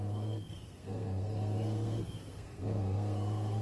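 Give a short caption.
Cummins L10 diesel of an International truck heard from inside the cab while driving.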